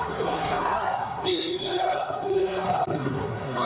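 Football crowd in the stands chanting, a chant of long held notes repeated over and over.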